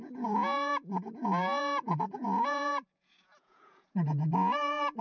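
Canada goose calls blown by hunters: a rapid series of loud honks, each breaking from a low moan up to a higher note, with a pause of about a second past the middle.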